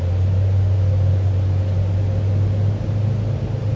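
A low, steady rumble that comes up about a quarter second in and eases off after about three seconds, over a faint steady hum.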